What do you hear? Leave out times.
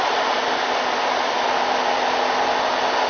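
Diesel engine of a heavily loaded Isuzu light truck pulling up a steep grade: a steady drone with a whine over it, easing off slightly as the truck moves away.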